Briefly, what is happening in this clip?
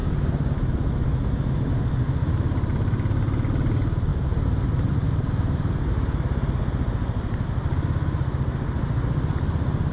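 Royal Enfield Classic 350's single-cylinder engine running steadily while the bike is ridden through city streets, heard from the saddle with wind and road noise mixed in.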